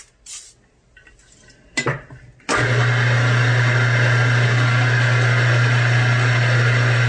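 Small milling machine's spindle motor switched on about two and a half seconds in, then running steadily with a low hum, turned slow for reaming a 4 mm hole in steel. Before it starts, a few short squirts and clicks as oil is put on the part.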